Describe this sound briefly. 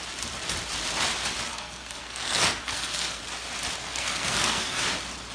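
Clear plastic wrapping crinkling and rustling as it is pulled off a memory foam mattress, with frequent sharp crackles.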